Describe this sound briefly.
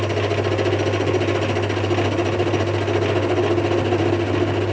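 Chuck key clicking and knocking as a cast metal pulley blank is tightened in a lathe's three-jaw chuck.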